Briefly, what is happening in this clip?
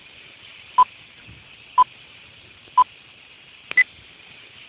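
Old film-leader countdown beeps.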